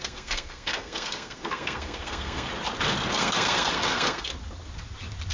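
Up-and-over garage door being swung open, a noisy scraping rush from about one and a half to four seconds in, between scattered footsteps.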